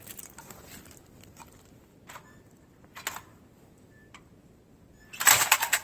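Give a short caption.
Handling noises from a shotgun being readied and from clothing: scattered light clicks and rustling.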